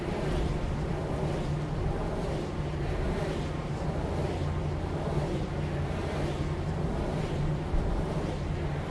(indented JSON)
{
  "title": "觀音海水浴場, Guanyin Dist., Taoyuan City - Wind power tower",
  "date": "2017-01-04 08:58:00",
  "description": "Wind power tower, In the wind power tower below\nZoom H2n MS+XY",
  "latitude": "25.05",
  "longitude": "121.08",
  "altitude": "7",
  "timezone": "GMT+1"
}